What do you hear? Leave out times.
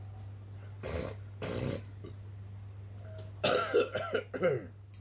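A man coughing while eating.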